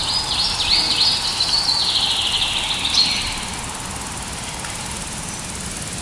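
A small songbird sings a quick, jumbled run of high chirping notes, which stops about three seconds in. Behind it is outdoor ambience with a steady low rumble.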